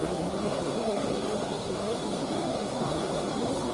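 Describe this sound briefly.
A TransPennine Express Class 185 diesel multiple unit pulling out of the station, giving a steady rumble of engine and wheels on the rails.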